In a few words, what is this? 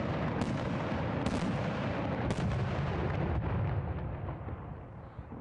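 firework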